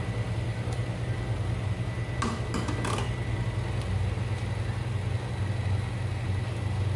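A steady low hum runs throughout, with a short cluster of sharp clicks or knocks about two and a half seconds in.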